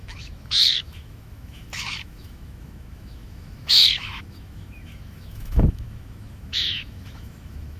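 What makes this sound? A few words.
bird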